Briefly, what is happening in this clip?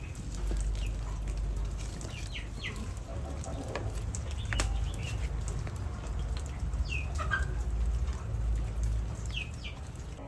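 Wood fire crackling, with small birds chirping now and then.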